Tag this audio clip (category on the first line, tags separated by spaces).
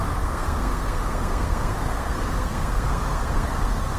Soundscapes > Nature
alice-holt-forest phenological-recording nature field-recording raspberry-pi meadow natural-soundscape soundscape